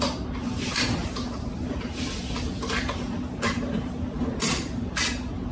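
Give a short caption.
Clicks, taps and light scrapes of hard plastic and metal parts being handled and fitted onto the aluminium body of an SX-10 slingshot rifle, about half a dozen separate knocks.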